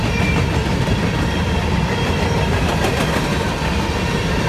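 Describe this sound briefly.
CSX freight train of covered hopper cars rolling steadily past at close range, wheels running on the rails with a continuous low rumble and steady tones above it.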